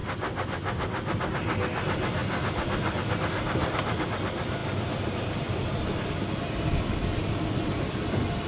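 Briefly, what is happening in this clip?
Cab sound of Bulleid West Country class light pacific 34092 City of Wells under way: the steam locomotive running, heard from inside the cab. It grows louder and more uneven.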